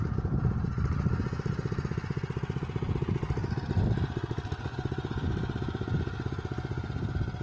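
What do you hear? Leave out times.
Tractor engine running steadily as it pulls a corn planter through the soil.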